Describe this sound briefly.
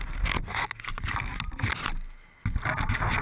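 Onboard sound of a Traxxas Rustler VXL's brushless electric motor and drivetrain whining, rising and falling in pitch with speed, over a steady rumble of tyres and wind as the truck runs across grass and dirt.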